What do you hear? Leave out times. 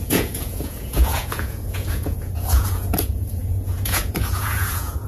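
Low steady rumble with scattered small clicks and scrapes, typical of a handheld phone microphone being carried around outdoors.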